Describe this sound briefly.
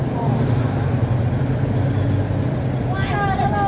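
Busy street traffic, a steady mix of vehicle engines and passing motorbikes.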